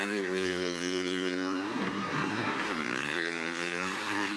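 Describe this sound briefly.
Several racing engines running hard at once, their pitch rising and falling as they rev through the gears and overlapping one another.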